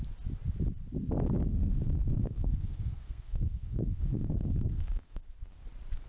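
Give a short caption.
Wind buffeting a camera microphone: a loud, low, gusty rumble that rises and falls unevenly.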